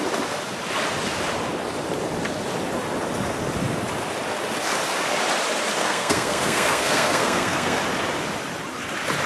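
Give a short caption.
Small waves breaking and washing up a sandy beach.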